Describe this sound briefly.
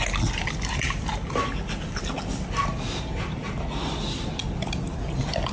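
American Bully dog biting and crunching food from a stainless steel bowl.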